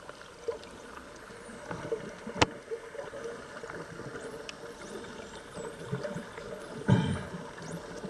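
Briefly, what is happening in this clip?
Underwater sound of spinner dolphins.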